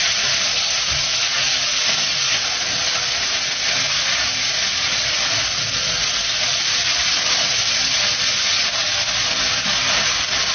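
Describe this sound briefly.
Vegetables and scrambled egg sizzling in hot oil in a large pan as they are fried and stirred.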